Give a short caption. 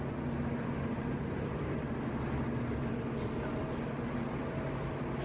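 Busy downtown street traffic: a steady rumble with a low engine hum from city buses and cars, and a few short hisses.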